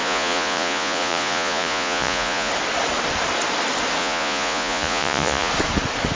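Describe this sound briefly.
Steady rush of river water.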